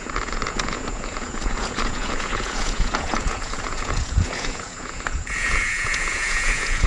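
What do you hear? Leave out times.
Mountain bike riding over a rough, muddy dirt track.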